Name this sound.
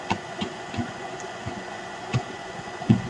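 computer mouse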